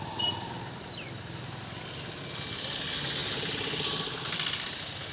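Bus engine running steadily with road noise, heard from inside the moving bus, after a brief gap right at the start.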